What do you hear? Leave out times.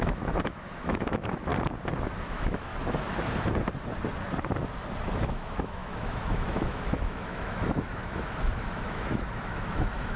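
Road and engine noise of a moving car heard from inside the cabin, with a steady low hum through the first part.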